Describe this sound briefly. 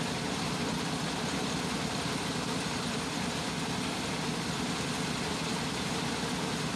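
Mobile rice-milling machine (selep keliling) running steadily, its engine driving the huller as paddy is milled.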